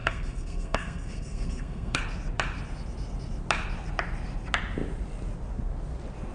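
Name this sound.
chalk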